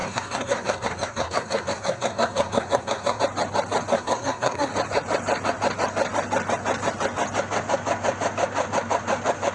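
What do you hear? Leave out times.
Small electric motor of a miniature home-made chaff cutter switched on and running steadily, belt-driving its flywheel and cutter, with a fast, regular pulsing as green stalks are fed in and chopped.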